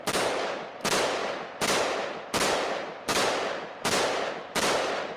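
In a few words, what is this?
rifle gunshot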